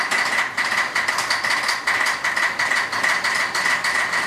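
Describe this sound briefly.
Hino DS90 diesel engine of a KiHa 10-type railcar running just after starting.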